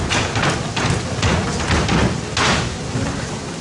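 Karate sparring on a wooden floor: a quick series of sharp thumps and slaps as bare feet strike and slide on the boards and gloved strikes land, about eight in all, the loudest about two and a half seconds in.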